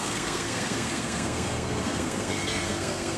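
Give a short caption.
Steady loud noise, a low engine-like hum under a wind-like hiss.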